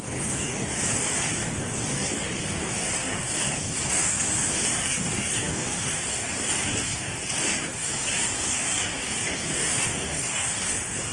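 Wind buffeting the microphone over the steady rush of water along the hull of a heavy wooden ketch sailing well heeled at about 8.5 knots.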